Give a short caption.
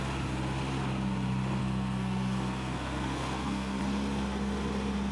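1991 Bobcat 743B skid steer's four-cylinder diesel engine running as the machine drives around.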